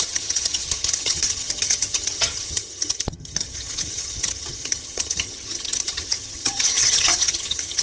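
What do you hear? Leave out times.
Whole spices crackling and sizzling in hot oil in a pressure cooker, stirred with a spoon.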